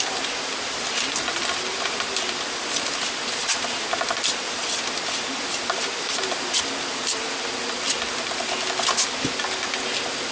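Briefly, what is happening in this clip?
Marker pen drawing on a fiberglassed surfboard deck: faint scratching with scattered, irregular light taps and clicks.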